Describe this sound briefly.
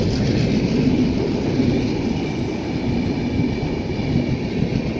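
An express train hauled by an Indian Railways WAP-7 electric locomotive passes at speed.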